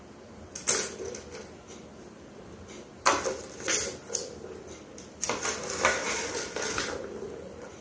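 Small plastic balls rattling and rolling in the tracks of a tiered plastic ball-track cat toy as a kitten bats at it and knocks it about. The rattling comes in three bouts: a short one about half a second in, then longer ones around the middle and just after.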